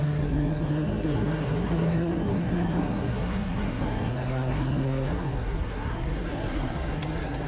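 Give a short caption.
A motor vehicle's engine runs close by on the road, a steady hum whose pitch slowly shifts, over a steady rush of wind and road noise.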